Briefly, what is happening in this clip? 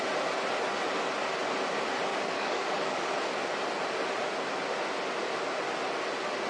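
Steady rushing noise of factory machinery or ventilation with a constant low hum, shifting slightly in tone a few times.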